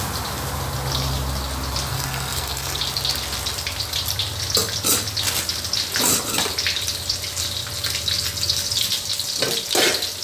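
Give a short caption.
Chopped garlic sizzling in hot oil in a steel wok, with a few sharp knocks of a metal spatula.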